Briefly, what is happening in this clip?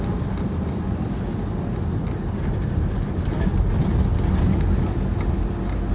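Steady low rumble of a vehicle running, heard from inside the cab.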